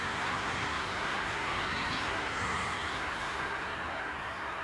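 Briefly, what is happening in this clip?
Small birds chirping in short scattered phrases over a steady rushing background noise that swells and eases.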